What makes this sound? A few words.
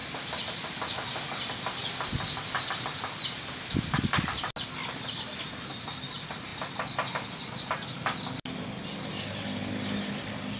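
birds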